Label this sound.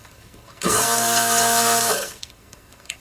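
desoldering tool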